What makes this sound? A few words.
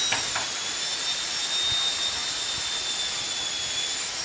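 hammer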